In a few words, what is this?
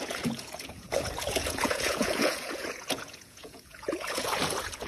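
fish splashing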